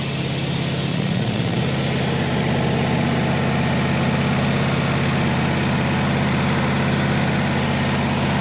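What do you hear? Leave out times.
Engine of a Wood-Mizer LT15 Wide portable band sawmill running steadily while its band blade saws through a black locust log.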